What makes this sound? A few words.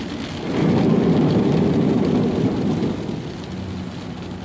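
tyre splash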